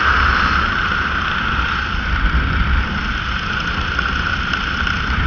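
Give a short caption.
Wind rushing over a camera microphone during flight under an open parachute canopy.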